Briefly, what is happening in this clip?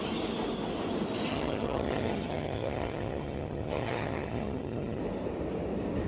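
R211A subway train pulling out of the station.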